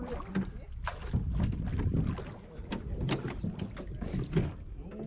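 Oars of a wooden rowing boat knocking and splashing, heard as a scattering of irregular knocks, over wind rumbling on the microphone.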